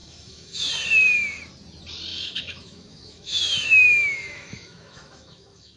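A small caged songbird, a young sirtu, giving two clear falling whistles about two and a half seconds apart, with softer chattering calls between them.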